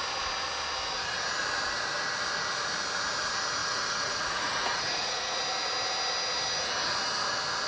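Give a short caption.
Electric heat gun running steadily on its medium setting, blowing hot air onto heat-shrink tubing, with a faint high whine in the fan noise.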